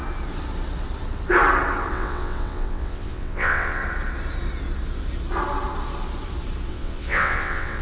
Traffic Sound, Underground culvert, frog sound
Keelung City, Zhongzheng District, 八斗子海濱公園步道, 2 August 2016